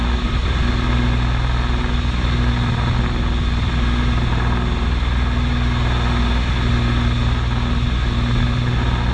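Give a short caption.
Beechcraft Baron 55 twin piston engines and propellers droning steadily in cruise flight, heard from inside the cabin.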